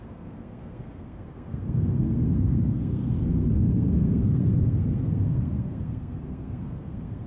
中興公園, 信義區 Taipei City - Thunder sound
in the Park, Thunder sound
Zoom H2n MS+XY